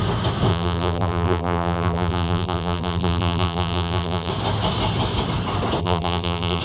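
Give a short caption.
Train coach wheels running on the rails at speed, recorded right beside the bogie: a loud, steady rumble with a higher hiss that cuts in and out several times.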